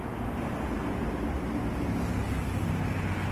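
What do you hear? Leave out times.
Steady noise of dense traffic on a multi-lane expressway, many cars passing below.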